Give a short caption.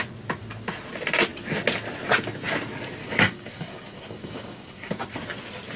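A cardboard shipping box being opened by hand.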